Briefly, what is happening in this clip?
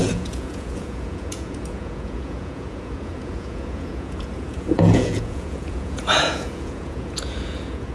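A man's heavy breathing between exercise sets.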